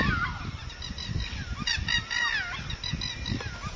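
Animal calls: many short, high, whistling cries that glide up and down in pitch, overlapping one another, over a low rumble.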